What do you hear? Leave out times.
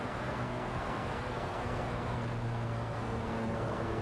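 The 60cc gasoline engine of a large radio-controlled Spitfire running steadily in flight, heard from a camera on the tail with wind noise over the microphone. Its low drone shifts a little in pitch a few times.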